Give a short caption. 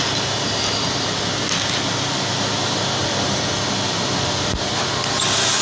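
Small electric die grinder running at speed, spinning a long flexible-shank carbide bur, with a steady whir and a few sharp clicks.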